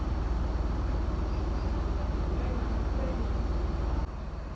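Diesel engines of parked intercity coaches idling, a steady low rumble with an even pulse; it drops suddenly in level about four seconds in.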